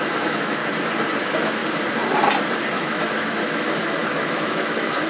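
Kitchen mixer tap running steadily into the sink while hands are washed under the stream. There is one short click about halfway through.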